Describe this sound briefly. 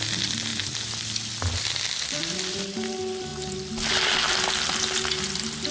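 Diced potato, onion and tomato frying in hot oil in a miniature steel wok, a steady sizzle that swells louder a few times, with small clicks of a fork against the pan.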